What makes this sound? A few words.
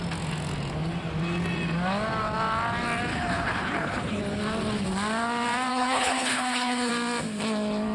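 race car engine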